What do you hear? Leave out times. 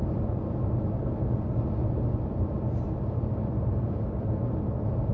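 Road noise of a vehicle cruising at highway speed: a steady low rumble of tyres on the pavement and the running engine, holding even with no breaks.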